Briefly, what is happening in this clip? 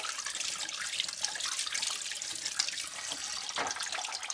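A water tap running steadily into a sink while hands are washed under it.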